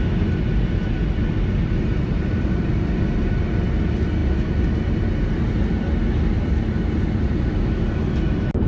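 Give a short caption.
Airliner cabin noise on the descent to landing: the steady roar of the engines and rushing air heard from a window seat over the wing.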